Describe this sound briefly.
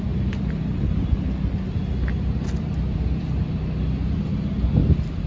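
Steady low rumble and hum of a running engine.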